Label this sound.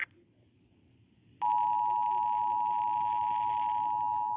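alert tone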